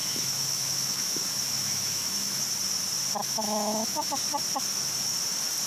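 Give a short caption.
Backyard hens clucking in about seven short runs of quick clucks.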